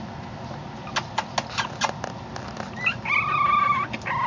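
Young bulldog puppy crying: two long, high, fairly steady whines in the second half, the second running on past the end. Before them comes a quick run of about eight clicks.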